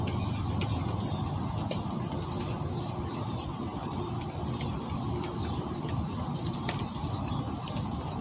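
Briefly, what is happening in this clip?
Wild songbirds chirping with short, scattered high calls over a steady low outdoor rumble.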